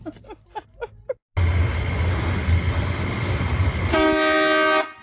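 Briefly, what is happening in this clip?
A pressure washer running with a steady hiss and low hum.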